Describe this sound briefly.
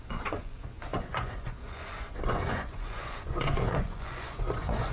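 Head gland nut being spun down on a hydraulic cylinder barrel and tightened with a large wrench.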